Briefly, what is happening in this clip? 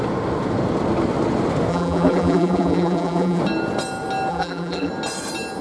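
Excursion train hauled by Canadian FPA diesel locomotives running past, its rumble building steadily, with bursts of wheel clicks over the rail joints.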